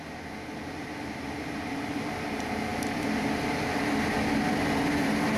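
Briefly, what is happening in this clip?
598-cubic-inch big-block Ford drag-race engine with a solid roller camshaft and 14.5:1 compression, making a full-throttle pull on an engine dyno.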